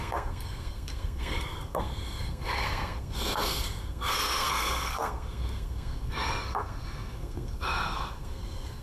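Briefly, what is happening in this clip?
A man's hard breathing from exertion during bent-over rows.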